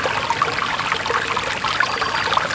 乾溪, 成功里, Puli Township - Small streams
Small streams
Zoom H2n MS+XY